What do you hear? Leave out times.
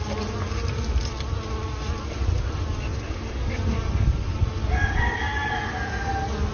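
Honey bees buzzing steadily as they fly in and out of a hive entrance.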